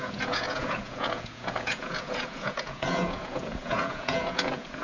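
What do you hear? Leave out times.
A utensil stirring a simmering lemon-caper pan sauce, scraping and tapping irregularly against the pan as cornstarch slurry is worked in to thicken it.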